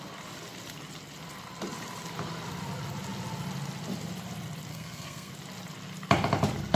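Radish and spinach with a little added water simmering and sizzling in a pan while a wooden spatula stirs through it. A short loud clatter of cookware comes near the end.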